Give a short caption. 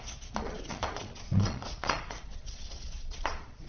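Hand wire brush scrubbing rust off a car's wheel hub.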